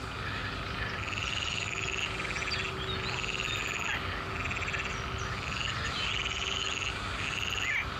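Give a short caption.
Chorus of swamp frogs calling: a steady trilling hum under repeated croaking calls.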